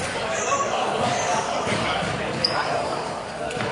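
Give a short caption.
Indoor basketball game in a large, echoing hall: the ball bouncing on the wooden court, sneakers squeaking in short high chirps, and indistinct voices of players and spectators.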